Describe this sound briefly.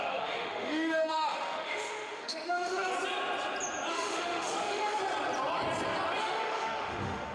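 Several people talking and calling out at once in a reverberant gym hall, with a few short knocks among the voices.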